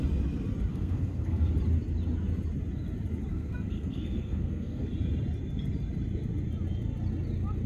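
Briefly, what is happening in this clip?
Low, uneven rumble of outdoor wind buffeting the microphone.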